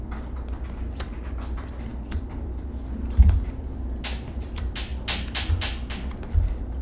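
Tarot cards being handled: scattered light clicks and a run of short swishes about halfway through as cards are slid off the deck and laid onto the table, with a few soft thumps.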